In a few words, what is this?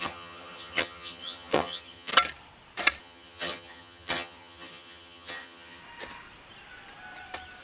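chopping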